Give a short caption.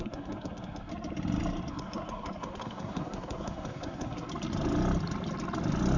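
Small outboard motor on a fishing kayak running at low throttle.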